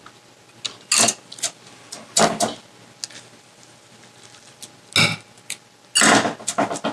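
Metal spoon scraping and tapping in a metal muffin pan and glass bowl as a sticky birdseed mixture is spooned into the cups: scattered short clinks and scrapes, the loudest cluster near the end.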